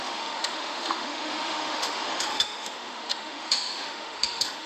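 Metal spoon clinking and scraping against a ceramic plate while eating, about ten sharp, irregular taps over a steady background hiss.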